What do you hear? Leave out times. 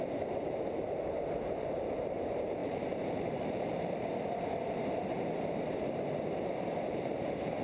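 Steady wind rushing over an action camera's microphone from a flying tandem paraglider's airspeed, a loud even roar with a faint wavering whistle in it.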